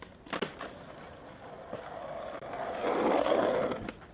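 Skateboard on paved ground: a sharp clack about half a second in, then wheels rolling that grow louder and stop fairly abruptly about four seconds in.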